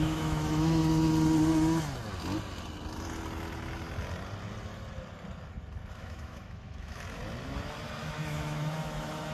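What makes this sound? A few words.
small engine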